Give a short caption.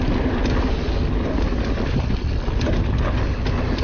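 Mountain bike ridden fast downhill on a dirt trail: wind rushing over the camera microphone and the tyres running over packed dirt, with frequent small knocks and rattles from bumps.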